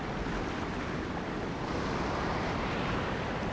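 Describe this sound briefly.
Ocean surf breaking and washing up the sand in a steady, continuous rush, with wind blowing on the microphone.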